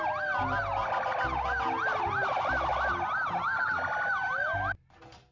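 Several police car sirens sounding at once, slow wails overlapping with fast yelps, cutting off suddenly about five seconds in.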